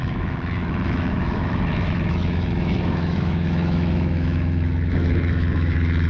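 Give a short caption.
Small floatplane's propeller engine flying overhead.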